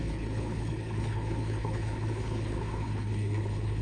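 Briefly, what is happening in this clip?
JCB 3DX backhoe loader's diesel engine running, a steady low drone that swells and eases as the machine works.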